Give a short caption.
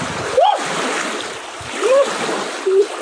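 Water splashing in the wind, with several short rising-and-falling yelps.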